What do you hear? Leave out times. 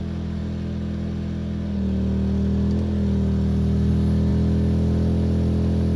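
Portable generator running steadily.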